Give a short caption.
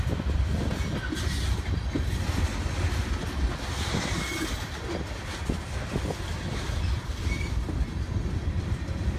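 Freight cars (covered hoppers, a boxcar and tank cars) rolling past at close range: a steady rumble of wheels on rail with clickety-clack, a few sharp clanks and brief high wheel squeals.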